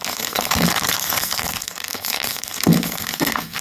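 Crinkling of the wrapper on a bar of Cadbury Dairy Milk Whole Nut chocolate as it is handled, a dense run of crackles with one sharper, louder crackle about three seconds in. The sound cuts off suddenly at the end.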